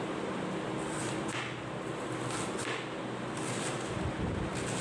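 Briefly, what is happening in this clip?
Kitchen knife chopping cabbage on a plastic cutting board.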